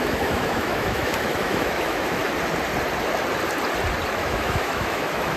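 Shallow river running over a rocky riffle: a steady rush of flowing water.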